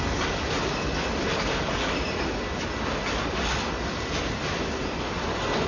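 Freight train of autorack cars passing: a steady rumble of steel wheels on the rails, broken by repeated clicks as the wheels roll past.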